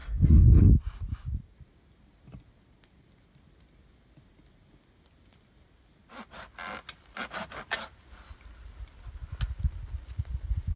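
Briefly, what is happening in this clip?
A pruning saw cutting through a wooden log post in runs of quick back-and-forth strokes, stopping and starting.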